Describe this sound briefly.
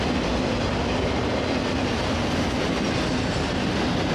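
A freight train of autorack cars passing close by.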